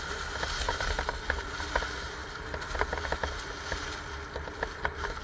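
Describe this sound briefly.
Mountain bike riding downhill on a forest trail: tyres rolling over dry leaves and dirt with a steady rushing noise, the bike rattling and clicking over bumps.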